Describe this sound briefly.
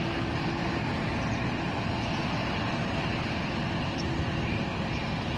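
Rice combine harvester running steadily while cutting and threshing rice in the paddy, growing slightly quieter as it moves away.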